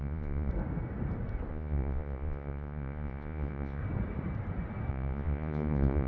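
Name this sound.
jet engine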